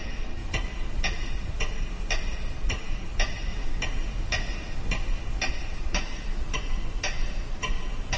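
Mechanical clock ticking steadily, a sharp, even tick about twice a second.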